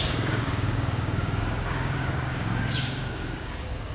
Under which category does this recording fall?
Soundscapes > Nature